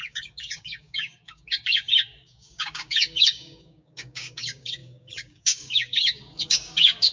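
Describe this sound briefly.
Budgerigars chattering and warbling.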